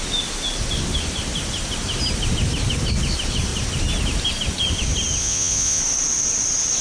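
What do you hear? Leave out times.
Outdoor marsh ambience of small birds calling: short falling chirps.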